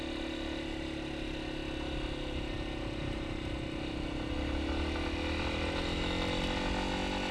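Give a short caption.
Yamaha XT250's single-cylinder four-stroke engine running steadily as the bike is ridden, its pitch shifting with the throttle.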